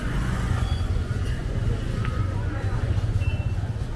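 Motorbike or scooter engine running close by in a crowded street, a steady low rumble, with people talking around it.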